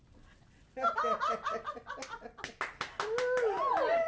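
About a second of quiet, then women laughing loudly in short repeated bursts, with a few sharp hand claps and a high, sliding squeal near the end.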